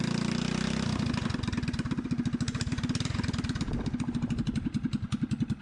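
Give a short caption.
Harbor Freight Predator single-cylinder engine on a minibike, idling.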